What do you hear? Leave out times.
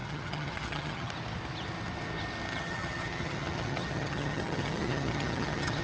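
Radio-controlled model airplane's motor and propeller droning steadily in flight, with a thin steady whine above a low hum.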